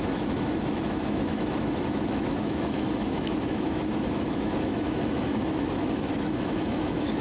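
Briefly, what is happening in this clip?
Steady cabin noise inside an Airbus A320-200 on its descent to land, heard from a window seat beside the wing engine: a constant, even rumble of the jet engine and the airflow. There are a few faint clicks.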